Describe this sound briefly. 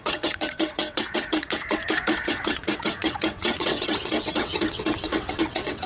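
Wire balloon whisk beating an egg in a glass bowl.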